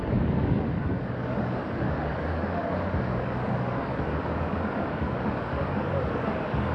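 Wind blowing across the microphone with the steady wash of breaking surf, a low rumble under an even hiss.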